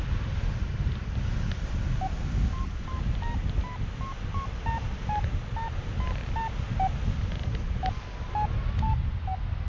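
Airflow buffeting the microphone in flight under a paraglider, a loud steady rumble, with a flight variometer's short beeps, about two or three a second and wavering in pitch, starting about one and a half seconds in and stopping near the end: the vario's climb tone, signalling weak lift.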